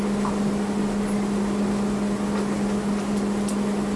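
A steady electrical hum, one constant low tone, over faint room noise.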